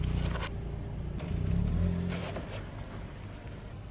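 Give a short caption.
Škoda car's engine running, swelling louder in several bursts as the car rolls over objects on asphalt. A few sharp cracks and crunches come between, from things being crushed under the tyres.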